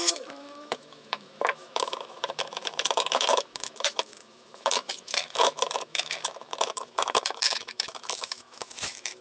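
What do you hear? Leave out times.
Irregular sharp clicks and metallic clinks of a guitar pedal being taken apart by hand: screws, knobs and the folded steel enclosure knocking and rattling on a bench.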